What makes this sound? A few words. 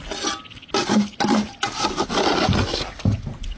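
trowel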